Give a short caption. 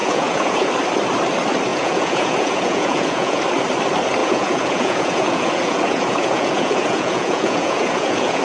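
Steady rushing and splashing of spring water.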